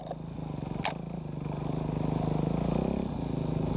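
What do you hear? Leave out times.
Off-road dirt bike engine running under the rider on a rough trail, its pitch rising and falling with the throttle, with a few sharp knocks along the way.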